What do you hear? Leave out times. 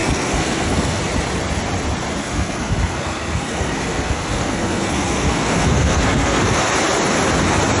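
Sea surf washing and breaking among rocky cliffs below, a continuous rush that swells and eases in slow surges. Wind gusts on the microphone add low buffeting thumps.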